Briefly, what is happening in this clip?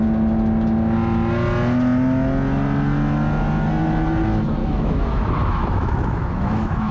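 A BMW E36 drift car's engine heard from inside the cabin.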